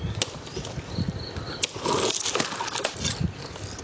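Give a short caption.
Coconut palm fronds rustling and shaking, with many sharp snaps and knocks as a climber picks coconuts in the crown. The loudest rustling comes in a few separate spells.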